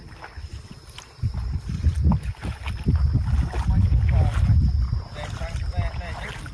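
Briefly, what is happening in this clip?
Wind buffeting the microphone in open country.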